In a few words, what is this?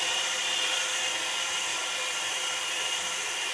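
stand mixer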